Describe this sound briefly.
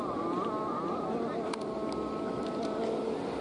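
Hummers on many Balinese bebean kites flying overhead, droning together as several overlapping, wavering tones.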